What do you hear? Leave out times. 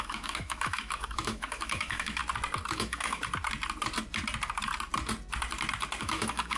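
Fast typing on a Blitzwolf BW-KB2 tenkeyless mechanical keyboard with Gateron Red linear optical switches: a dense run of keystroke clicks, broken by a few brief pauses. The switches sound a little noisy for linears.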